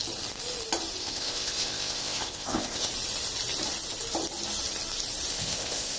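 Chopped onions sizzling steadily in hot oil in a metal kadai, freshly added so the frying is brisk, with a slotted spoon scraping and stirring them now and then.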